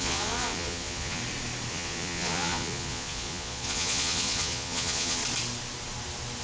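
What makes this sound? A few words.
ratchet wrench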